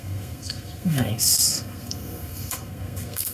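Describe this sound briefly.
Cardboard box and plastic packaging of a die-cast model car being handled and opened: scattered clicks and crinkles.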